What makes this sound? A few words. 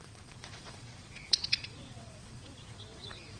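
clicks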